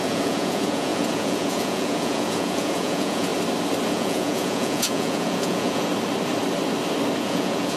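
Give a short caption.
A car rolling along a gravel road: a steady rumble of tyres on loose gravel, with scattered sharp ticks of stones flicked against the car.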